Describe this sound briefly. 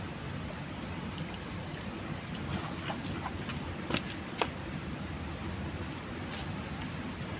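Dry Ruellia seed pods bursting open in water.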